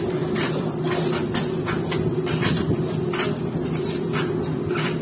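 Long-poled metal scrapers scraping barnacles off a boat's hull: a string of short, irregular scraping strokes and knocks over a steady low hum.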